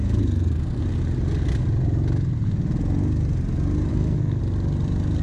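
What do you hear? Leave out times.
Quad bike (ATV) engine running on a muddy off-road trail, the revs rising and falling with the throttle.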